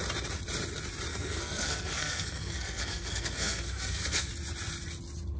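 Paper food wrapping crinkling and rustling as it is handled.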